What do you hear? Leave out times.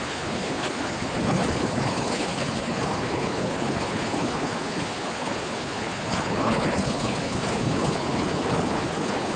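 Black Sea waves washing onto the shore, a steady rushing that swells louder now and then as a wave breaks.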